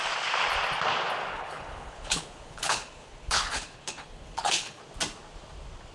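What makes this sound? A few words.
rifle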